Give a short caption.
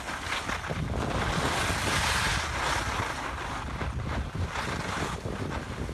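Wind buffeting the microphone while skiing downhill, with the hiss and scrape of skis sliding over groomed, packed snow; a steady rush that swells and dips.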